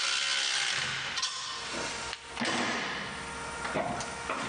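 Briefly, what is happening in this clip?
Stainless exhaust tubing clinking and knocking as the pieces are handled and set in place.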